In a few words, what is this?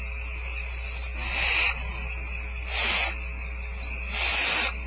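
barn owl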